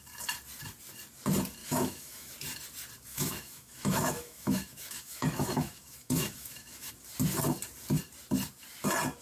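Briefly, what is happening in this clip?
Wooden spatula scraping and knocking against a coated pan in quick, irregular strokes, stir-frying sticky soy-glazed dried anchovies.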